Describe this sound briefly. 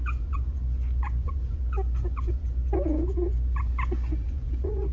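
Young Havanese puppies, about two weeks old, whimpering in short high squeaks. The squeaks come in several brief bouts.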